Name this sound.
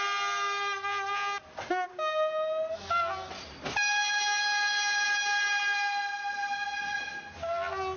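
train horn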